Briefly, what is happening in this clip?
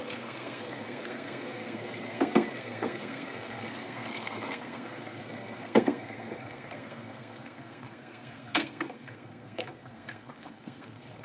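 A metal spoon stirring potatoes and tamarind gravy in an aluminium pressure cooker, with scattered sharp clinks and scrapes against the pot.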